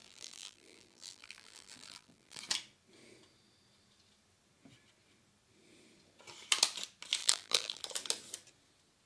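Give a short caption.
A small paper seed packet being handled and torn open by hand: several spells of crisp paper rustling and crinkling.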